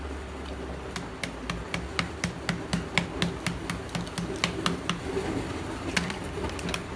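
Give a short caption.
Small hammer tapping and chipping at a slab of black-roasted multani mitti (fuller's earth clay).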